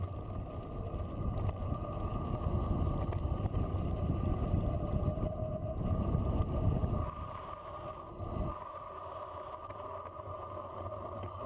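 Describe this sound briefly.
Mountain bike rolling fast downhill on a dirt track: wind buffets the on-bike camera's microphone and the tyres rumble over the loose surface. A few sharp knocks come from the bike jolting on bumps.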